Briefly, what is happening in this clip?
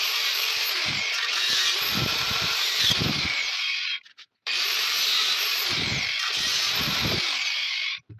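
Angle grinder with a cut-off disc slicing through the metal body of an AKM magazine. Its high whine sags each time the disc bites.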